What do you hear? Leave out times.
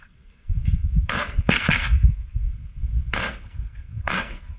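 A string of 9mm pistol shots from a Glock 17 Gen5, about a dozen in singles and quick pairs.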